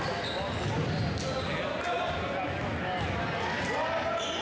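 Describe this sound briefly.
Crowd voices in a gym with a basketball bouncing on the hardwood during play.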